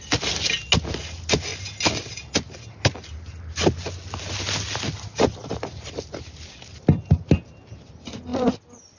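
Rustling and scraping with scattered knocks, typical of hands working with natural materials, and three sharp knocks in quick succession about seven seconds in. A bird starts chirping near the end with quick falling notes.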